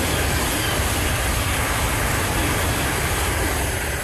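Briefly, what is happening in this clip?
Sapsan (Siemens Velaro RUS) high-speed electric train passing close by at about 200–220 km/h.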